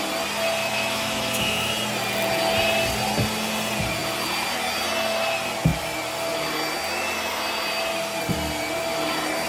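Hart stick vacuum running over carpet: a steady motor whine whose pitch wavers slightly as it is pushed back and forth, with three short knocks, the loudest about five and a half seconds in.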